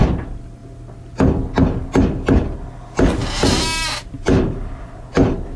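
A hammer tapping with a dozen or so light blows, four quick ones, a pause of about a second, then more at irregular intervals. A brief squeak about three and a half seconds in.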